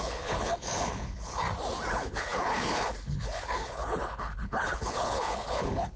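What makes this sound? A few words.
fabric pouch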